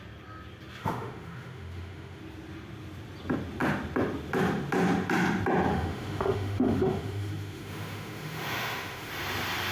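Hammer striking the top of a wooden drawer box: a single knock about half a second in, then a run of about a dozen quick blows, roughly three a second. A steady hissing noise sets in about two-thirds of the way through.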